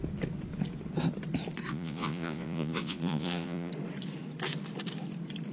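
Eating sounds: close chewing, with irregular small clicks and scrapes of a metal spoon against a plate of rice.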